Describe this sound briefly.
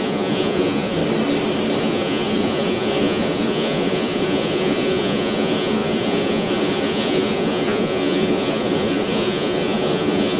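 Steady roar of a gas torch with a multi-flame rosebud heating tip, its flames playing on a steel bar to heat it red. A steady machine hum runs underneath.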